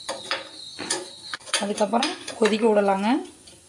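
Metal ladle clinking and scraping against a stainless-steel pan while stirring a thick curry, with a few sharp clinks in the first second and a half.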